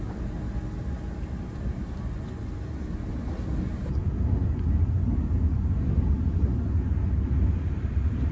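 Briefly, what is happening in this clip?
Cabin ride noise of a Taiwan Railway EMU3000 electric multiple unit under way, a steady low rumble of wheels and running gear.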